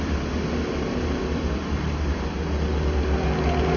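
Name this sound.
go-kart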